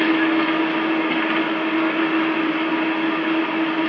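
Steady din of an arena crowd over a constant low hum, with no clear voices standing out.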